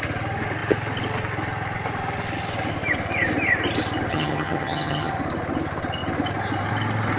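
Motorcycle engine running steadily as the bike is ridden along a dirt trail, with a few short high chirps over it about three seconds in and near the end.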